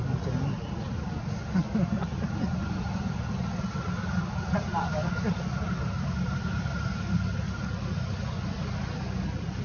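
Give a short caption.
Outdoor background noise: a steady low rumble with faint, scattered voices in the distance.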